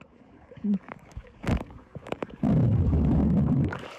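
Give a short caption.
Swimming-pool water splashing and gurgling over the microphone of a camera dipped in and out of the water.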